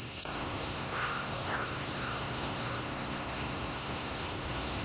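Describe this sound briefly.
Steady, high-pitched shrilling chorus of insects.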